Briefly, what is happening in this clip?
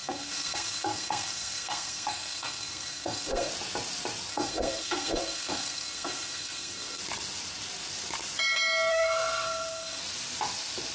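Tomatoes, garlic and dried red chillies sizzling in oil in a nonstick frying pan, stirred with a spatula that clicks and scrapes against the pan.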